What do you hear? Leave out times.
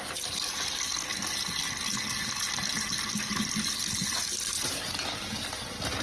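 Cold tap water running into a plastic tub of wild bird seed in a stainless steel sink, a steady splashing stream, while the seed is stirred with a spoon to rinse it.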